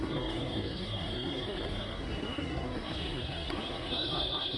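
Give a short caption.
Steady road traffic rumble with faint background voices talking, and a thin high-pitched whine that comes and goes.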